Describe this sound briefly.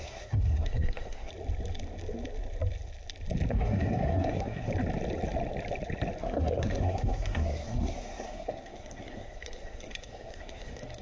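Underwater recording of a scuba diver's breathing through a regulator.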